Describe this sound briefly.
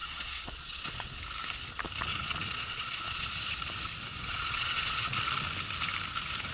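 Wind rushing over the microphone of a camera skiing downhill, with skis hissing and scraping on groomed snow.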